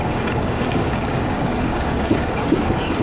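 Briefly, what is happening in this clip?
Steady sound of running, trickling water, with a few faint short chirps now and then.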